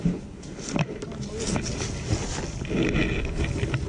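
Footsteps rustling through dry grass and brush, with wind rumbling on the microphone and a few short snaps or knocks.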